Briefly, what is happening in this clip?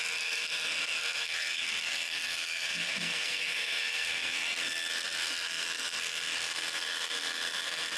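Cordless electric dog clippers with a number 10 blade buzzing steadily while clipping a poodle's face.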